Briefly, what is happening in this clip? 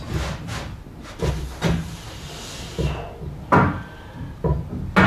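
Heavy knocks and clanks from a plate-loaded lever strength machine and its wooden platform as the loaded lever is worked and set down.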